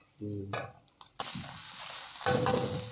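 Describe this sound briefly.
Chicken feet in masala frying in a kadai.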